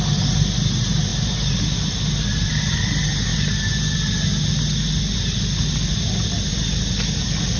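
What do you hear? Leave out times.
Outdoor ambience: a steady low rumble under a steady high drone.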